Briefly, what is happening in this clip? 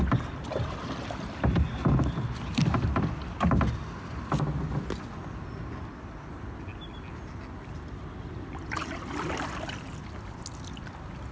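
Canoe being paddled through flood water.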